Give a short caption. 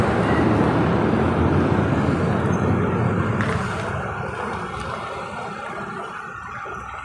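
Street traffic noise.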